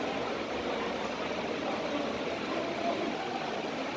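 Heavy rain on the roof of an indoor sports hall: a steady, even rush of noise loud enough to drown out spoken commands.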